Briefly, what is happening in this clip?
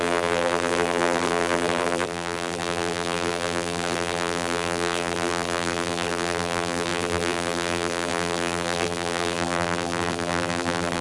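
Running water: a rocky forest stream rushing and splashing, with water pouring from a bamboo pipe spout. A steady rush whose tone changes abruptly a few times.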